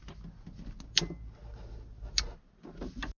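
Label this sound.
decompression lever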